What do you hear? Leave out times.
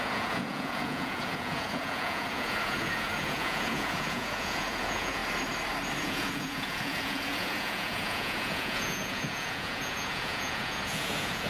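Diesel engine of a NordWestBahn Talent railcar running as the train rolls slowly by, with the rumble of its wheels on the track.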